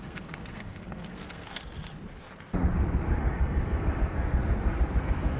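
Wind and road noise on a bike-mounted camera's microphone while riding over pavement. About two and a half seconds in, a sudden cut brings a much louder, low, pulsing rumble, an edited-in sound, that stops abruptly.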